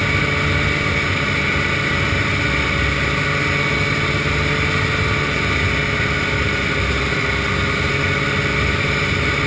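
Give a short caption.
Vintage snowmobile engine running steadily at cruising speed as the sled rides on pavement, under a constant rushing noise.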